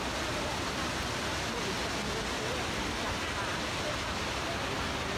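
Steady rushing of the Bousra waterfall, an even wash of falling water, with faint voices over it.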